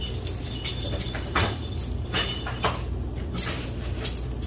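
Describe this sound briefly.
A kitten's paws pattering and scuffing on a hardwood floor as it pounces on and bats a fabric toy.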